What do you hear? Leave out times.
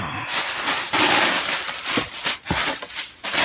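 Rustling and crinkling of packaging in irregular bursts as hands rummage through a package of discs.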